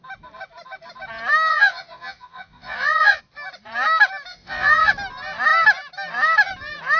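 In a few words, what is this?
goose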